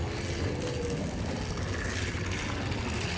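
Film soundtrack ambience: a steady, dense low rumble with no speech, from the dark cave scene with the giant toad.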